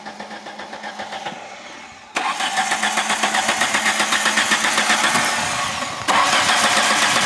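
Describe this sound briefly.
An engine being cranked over by its starter without catching.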